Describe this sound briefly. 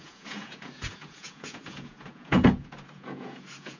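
Scattered clicks and knocks of metal tools being picked up and handled.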